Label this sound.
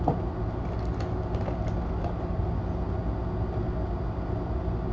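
cat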